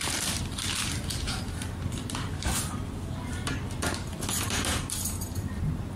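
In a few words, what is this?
plastic wrap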